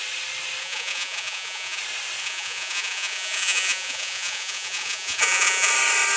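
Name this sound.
power tool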